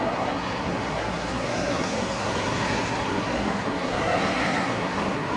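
Yellow JR West electric train approaching on the line: a steady rumble of its running that grows a little louder after about four seconds, with faint brief squeals.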